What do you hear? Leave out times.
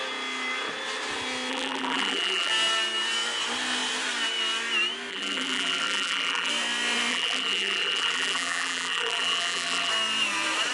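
Hilti Nuron 7 1/4-inch cordless circular saw cutting through 2-inch solid walnut: the motor whines steadily, its pitch dipping and recovering as the blade loads up in the thick hardwood.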